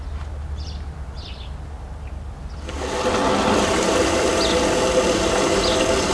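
Water from a garden hose nozzle starts pouring into the funnel and downpipe of a blue plastic rain barrel about two and a half seconds in, then rushes steadily as the barrel fills. Faint short high chirps come now and then.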